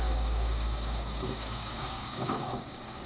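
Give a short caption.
Ground meat sizzling as it fries in a nonstick pan, a steady hiss, while it is turned over with a wooden spatula that scrapes against the pan a few times.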